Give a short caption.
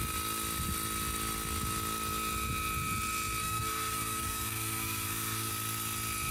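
Vario Chinook scale RC tandem-rotor helicopter hovering steadily, a constant high whine over a stack of steady rotor hum tones. Wind gusts buffet the microphone now and then.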